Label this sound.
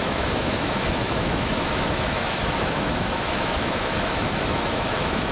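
wind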